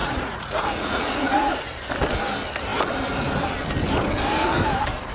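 Sur-Ron Light Bee electric dirt bike's motor whining, its pitch rising and falling again and again as the rider accelerates and eases off over the pump track's rollers, over the rush of tyres on asphalt.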